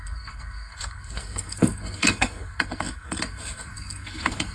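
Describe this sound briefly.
Small clicks and sharp knocks of a die-cast metal toy tractor body and a small screwdriver being handled, tapped and set down on a workbench, scattered irregularly.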